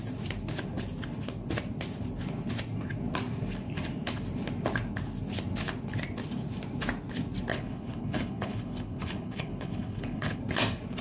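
A deck of tarot cards being shuffled by hand: a steady run of fast, light card clicks, with two sharper, louder snaps of the cards in the last few seconds.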